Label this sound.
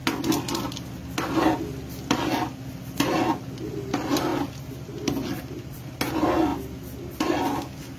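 spoon stirring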